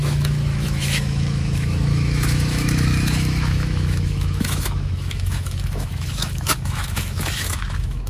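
Oyster mushrooms being picked by hand off plastic grow bags: scraping and rustling as clusters are pulled free, with scattered short clicks. A steady low hum runs underneath.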